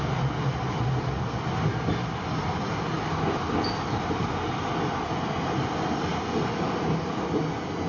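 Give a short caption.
Ex-Hannover Düwag TW6000 tram running, heard from inside the car: a steady rumble of wheels and motors.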